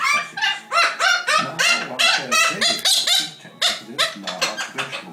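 Pet galah cockatoo giving a rapid run of short, pitched squawking calls, about two to three a second, each rising then falling.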